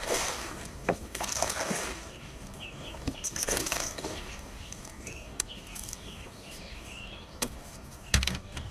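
Water splashing and sloshing around a kayak as a hooked smallmouth bass thrashes near the surface during the fight. A few sharp knocks come near the end as the landing net is brought out.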